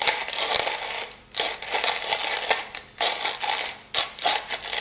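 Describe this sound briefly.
A hand-cranked coffee grinder being turned, grinding coffee with a continuous scraping grind.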